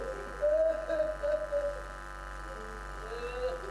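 A man's amplified voice through a microphone, reciting in long, drawn-out, wavering tones in the manner of a chant, over a steady high hum from the sound system.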